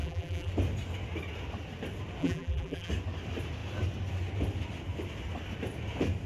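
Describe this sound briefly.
Empty iron-ore gondola wagons of a freight train rolling past close by: a steady low rumble of steel wheels on rail, with a constant irregular run of clicks and clanks from the wheels and running gear.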